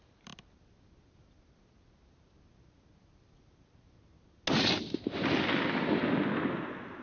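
A single shot from a Sig Sauer Cross bolt-action rifle about four seconds in, sharp and loud, followed by a long echo that dies away over about two seconds. A few faint clicks come near the start.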